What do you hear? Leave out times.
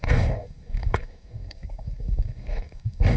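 Water rushing and gurgling against an underwater camera housing as a spearfisherman swims and handles his gun and line. A steady low rumble runs throughout.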